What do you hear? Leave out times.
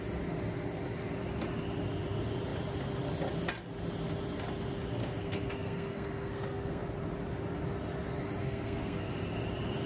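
Loud, steady drone of drilling-rig floor machinery.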